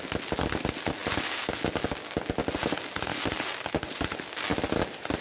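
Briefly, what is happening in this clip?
Aerial fireworks going off in rapid succession.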